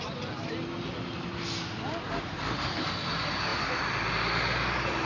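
Road traffic noise, a steady hiss and rumble that grows louder about halfway through, with voices murmuring in the background.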